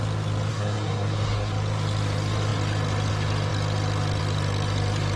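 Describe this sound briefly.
A heavy farm engine runs steadily with a low hum.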